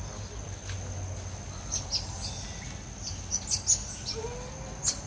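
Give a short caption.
Outdoor forest ambience: a steady high-pitched insect drone over a low rumble.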